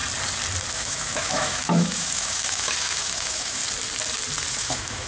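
Diced potatoes and chopped onions sizzling in hot oil on a large flat griddle, with a few knocks of the cooking utensil on the griddle, the loudest about one and a half seconds in.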